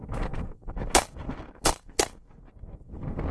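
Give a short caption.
Handgun shots fired on a practical shooting course of fire: nine shots at uneven spacing, the last four in two quick pairs, with a short metallic ringing after the first shot.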